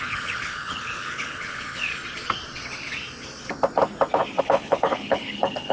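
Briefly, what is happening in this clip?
Insects droning and birds chirping.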